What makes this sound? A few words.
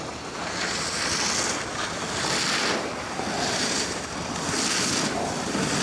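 snowboard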